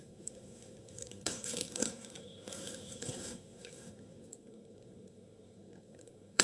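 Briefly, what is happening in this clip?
Packing tape on a cardboard parcel being slit with a ballpoint pen and torn away, with scattered taps and scrapes on the box.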